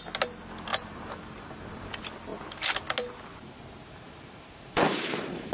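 A few light clicks and pings, then one loud rifle shot about five seconds in, its report echoing away. A sharper crack follows under a second later.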